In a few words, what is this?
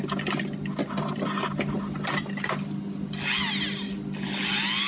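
rotary tool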